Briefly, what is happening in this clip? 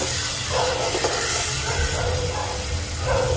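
Tomato, onion and garlic masala sizzling and hissing in a pot as water is poured in and stirred with a wooden spatula.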